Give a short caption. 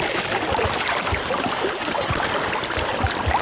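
Fast river current rushing and lapping, with wind buffeting the microphone in irregular low thumps.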